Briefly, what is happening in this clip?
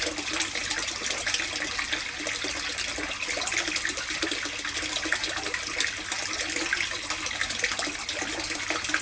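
Water running and splashing steadily into a plastic koi tub, an even, unbroken rushing sound.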